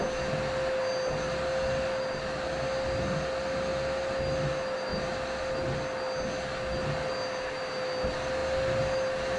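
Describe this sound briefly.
Bauer UVF-01 water-filter vacuum cleaner's 2000 W motor running steadily: a constant whine over a rush of air.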